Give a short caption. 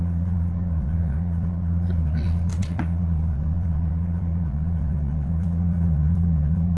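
A steady low hum runs throughout.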